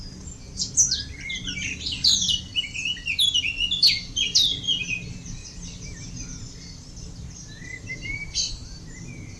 Soundscapes > Nature
Birds in Dutch Mountains
Birds whistling in south Netherlands with airplanes passing high over (as allways in NL)
birds, field-recording